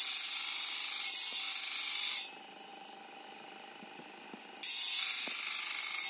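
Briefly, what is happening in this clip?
Electric grinding wheel sharpening the teeth of a sawmill bandsaw blade one by one.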